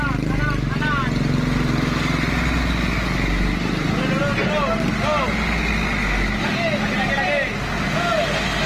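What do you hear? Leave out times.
Diesel truck engines running at low revs, with men's voices talking and calling out over them.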